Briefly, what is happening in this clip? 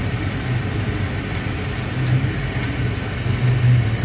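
A steady low hum runs throughout, with a few sharp clicks as metal chopsticks tap against a stainless steel colander of fried shallots.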